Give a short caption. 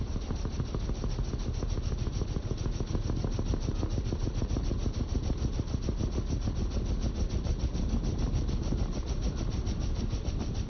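Steady loud engine rumble of an aircraft heard from on board, with a fast, even flutter and wind rush.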